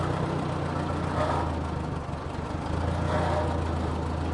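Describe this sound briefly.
Old gasoline tractor engine running steadily as the tractor is driven slowly.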